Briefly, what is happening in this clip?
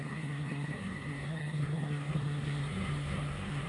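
Speedboat engine running steadily at speed while towing an inflatable ride, a constant low hum over the rush of the wake.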